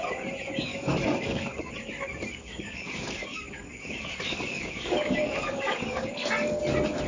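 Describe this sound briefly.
A flock of young chickens cheeping and peeping continuously, many short high calls overlapping, with scattered small knocks and a faint steady hum underneath.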